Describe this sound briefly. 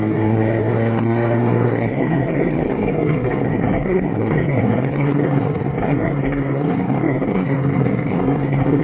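Dirt-track race car's engine running hard, heard from inside the cockpit.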